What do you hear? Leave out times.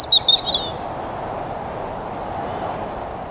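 Wild birds giving short, chirpy calls in scattered clusters, about five bursts with pauses between them, over a steady low background of outdoor noise that swells and fades.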